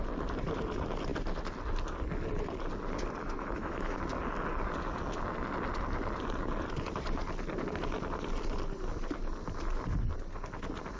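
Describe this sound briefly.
Mountain bike ridden along a dirt singletrack: tyres rolling over dirt.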